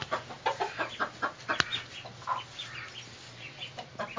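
Mother hen clucking in rapid runs of short notes, an agitated defensive warning as she goes at a goat. The clucks come fast at first, thin out in the middle and pick up again near the end.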